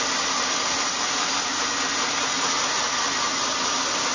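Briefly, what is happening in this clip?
Band sawmill running and its blade cutting lengthwise through a large log.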